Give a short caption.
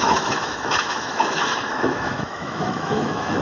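Automated side-loading garbage truck working at the curb: engine running while its hydraulic arm lifts a wheeled trash cart, tips it into the hopper and sets it back down.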